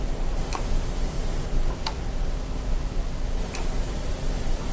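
Computer mouse button clicking four times at uneven intervals, over a faint steady hum.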